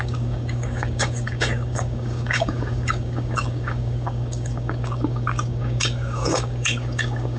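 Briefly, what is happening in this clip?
A person eating spoonfuls of mackerel rice porridge: quiet chewing with many small scattered clicks, a few louder short mouth and spoon sounds, and a steady low hum underneath.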